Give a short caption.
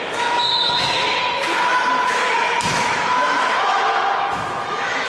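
A series of echoing thuds of a volleyball hitting the sports-hall floor, under loud shouting voices of players and spectators ringing round the hall.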